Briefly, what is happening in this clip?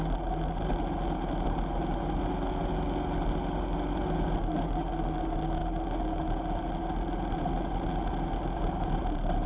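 A vehicle's engine running on the road.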